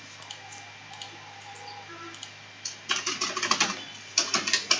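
Computer keyboard typing: two quick runs of keystrokes, the first about three seconds in and the second a second or so later.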